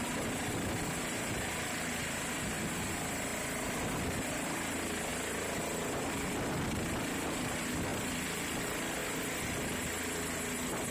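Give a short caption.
Bell 206 helicopter's turboshaft engine and main rotor running steadily as it hovers low and settles onto a wheeled landing dolly, with a steady high-pitched turbine whine.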